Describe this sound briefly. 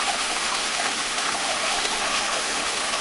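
Small stream flowing, a steady, even rush of water with a fine splashing texture.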